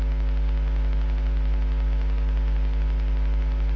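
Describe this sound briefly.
Steady electrical mains hum with a ladder of overtones and a faint hiss, picked up on a CCTV camera's audio line. A few faint, short, high chirps come now and then.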